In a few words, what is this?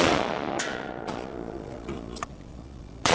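rifle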